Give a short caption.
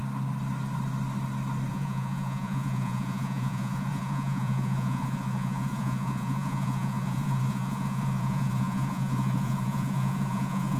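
New Holland TC5080 Hillside combine harvester running steadily while cutting wheat, its engine drone slowly growing louder as it approaches.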